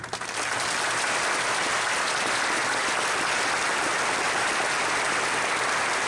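Audience applauding: a few scattered claps build within about a second into steady, full applause.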